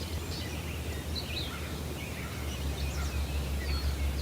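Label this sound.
birds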